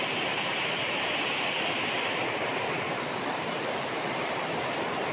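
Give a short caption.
Very heavy rain, a steady rushing downpour.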